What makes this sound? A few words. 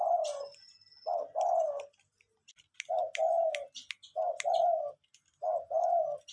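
dove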